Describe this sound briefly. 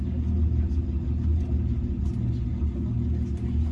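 Steady low rumble and hum of the Aeri de Montserrat cable car cabin running along its cables, heard from inside the cabin.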